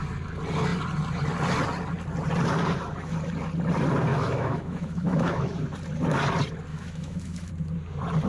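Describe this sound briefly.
High-pressure drain jetter running steadily with a low droning hum, its jet hose working down a sewer line blocked with tree roots.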